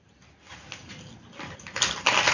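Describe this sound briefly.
Cauliflower being broken into florets by hand: crisp snapping and crunching in irregular bursts, with short pauses between.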